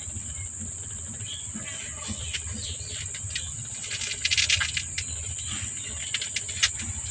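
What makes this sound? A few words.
insect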